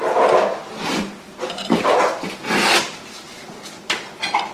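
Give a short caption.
Wet wallpaper being rubbed and peeled off a wall by a gloved hand: a few rasping, tearing swells.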